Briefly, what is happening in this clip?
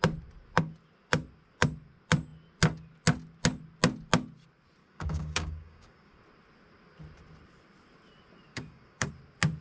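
Hand tools working wood.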